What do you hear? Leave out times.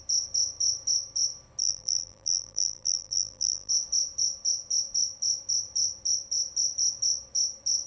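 A male jerabang field cricket chirping loud and clear, stridulating with raised forewings in a steady, even rhythm of high chirps.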